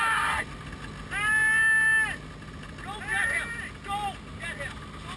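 People shouting in long, high-pitched held calls: one at the start, a second and loudest one about a second in, then several shorter calls, heard over a steady rush of wind noise.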